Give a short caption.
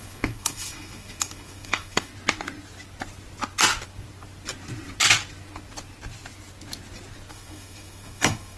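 Plastic snap clips of a tablet's back cover clicking into place as the cover is pressed shut around its edges: a string of irregular small clicks and taps.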